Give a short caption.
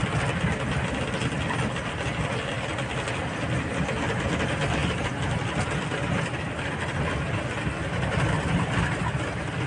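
Engine and road noise of a moving vehicle, heard from on board, running steadily without a break.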